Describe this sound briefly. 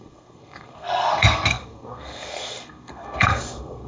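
Cooked crab leg shells cracking and snapping as they are broken apart by hand, about six sharp cracks, with chewing and smacking of the crab meat between them.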